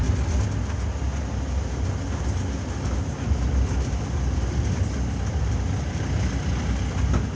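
Steady engine rumble and road noise of a moving safari jeep, heard from inside the cabin.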